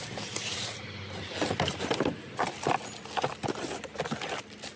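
Cardboard packaging being handled: a soft rustle, then a run of irregular sharp taps and knocks as box flaps and packing are moved about.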